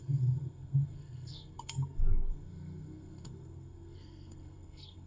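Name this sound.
computer mouse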